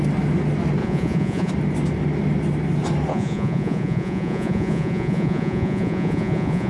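Steady low drone inside the cabin of a Boeing 737-800, with a faint steady high tone and a few small clicks.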